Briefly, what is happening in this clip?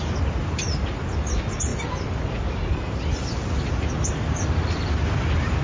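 Small aviary birds giving scattered short, high chirps over a steady low background rumble.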